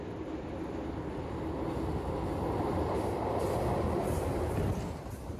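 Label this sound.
passenger train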